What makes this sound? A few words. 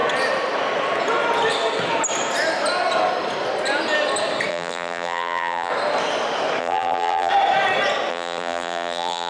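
basketball game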